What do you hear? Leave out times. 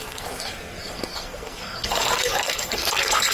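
Water splashing and dripping as fish are washed by hand over a steel colander.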